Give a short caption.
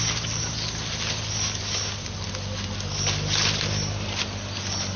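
Dry palm fronds rustling and scraping with scattered clicks and knocks as they are laid across a bamboo roof frame.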